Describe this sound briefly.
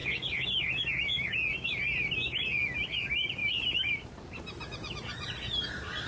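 Chinese hwamei singing a long, rapid run of varied whistled phrases.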